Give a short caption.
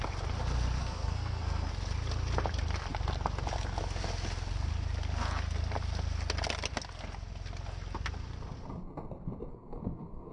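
Vehicle driving slowly over packed snow and slush, its engine giving a low rumble while the tyres crunch and crackle over the snow.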